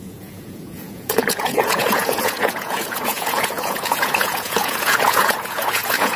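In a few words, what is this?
water splashing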